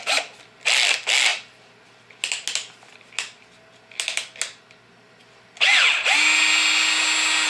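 BLACK+DECKER LDX120C 20V cordless drill/driver's motor trigger-pulled in several short bursts, each spinning up and straight back down, with a few sharp clicks in between. About five and a half seconds in it runs for roughly two seconds, rising to a steady whine and winding down when released.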